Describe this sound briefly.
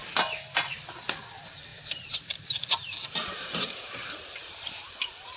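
Crickets give a steady high-pitched drone throughout.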